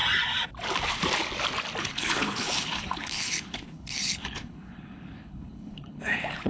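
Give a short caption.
A hooked catfish thrashing and splashing at the surface as it is fought to the side of a kayak, in irregular bursts.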